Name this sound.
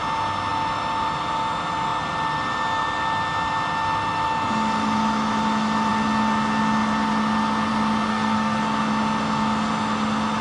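machine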